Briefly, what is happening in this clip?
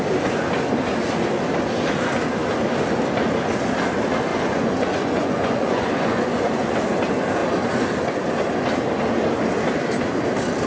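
Loaded iron-ore hopper cars of a freight train rolling past, a steady, loud noise of steel wheels on rail.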